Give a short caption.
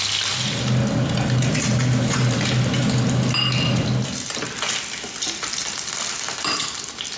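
Peeled hard-boiled eggs sizzling in hot oil in a frying pan.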